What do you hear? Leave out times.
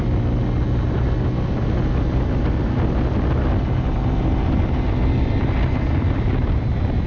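Motorcycle engine running at a steady cruising speed with an even, unbroken drone, mixed with wind rushing past the rider's microphone.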